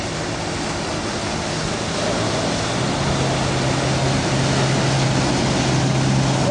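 Pickup truck driving through deep street floodwater, its wheels throwing up a steady rush of spray. A low engine hum grows louder from about three seconds in as the truck passes close.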